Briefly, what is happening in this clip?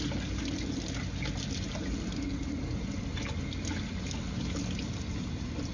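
Kitchen sink tap running steadily while hair is washed and rinsed under it.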